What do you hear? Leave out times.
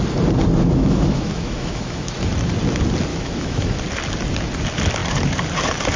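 Rolling thunder from a nearby thunderstorm.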